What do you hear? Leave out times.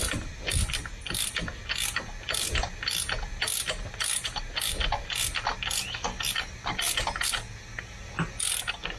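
Hand ratchet clicking as it turns a socket on a rocker arm stud nut of the cylinder head.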